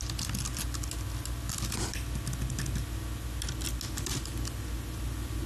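Typing on a computer keyboard: irregular runs of key clicks with short pauses, one key struck harder a little past the middle, over a faint steady low hum.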